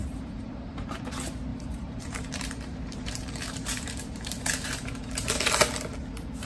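Foil trading-card pack wrapper crinkling and tearing as a pack is ripped open, a run of crackles that is loudest about five and a half seconds in.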